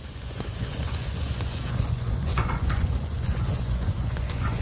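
Meat sizzling in a hot pan: a steady frying hiss over a low rumble, with a few faint clicks.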